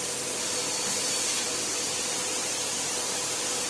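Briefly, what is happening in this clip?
Cordless drill boring holes for wall plugs into a wall.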